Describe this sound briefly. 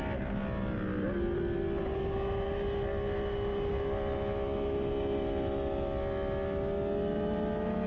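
Yamaha MT-10's crossplane inline-four engine heard from on board while riding, its note climbing and falling through the bends, with several drops in pitch at gear changes, over steady wind rush.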